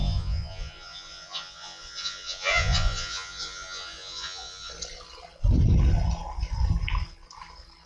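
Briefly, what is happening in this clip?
Small screws being driven by hand into a laptop's plastic case with a screwdriver: scattered light clicks and ticks.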